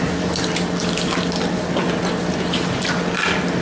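Close-miked eating sounds: scattered small wet clicks of chewing and a spoon working in a side cup of red beans and rice, with one slightly louder clack about three and a half seconds in. A faint steady hum runs underneath.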